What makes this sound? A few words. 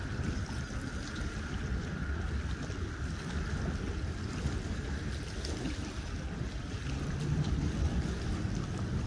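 wind and water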